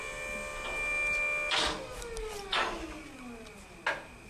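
Electric-hydraulic liftgate pump motor whining steadily, then cutting off with a clunk a little under two seconds in. Its whine slides down in pitch as it spins down, and two more metallic clunks follow from the liftgate.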